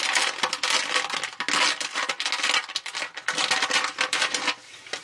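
Thin clear plastic bag crinkling as it is opened and handled, in irregular quick crackles that die away about four and a half seconds in.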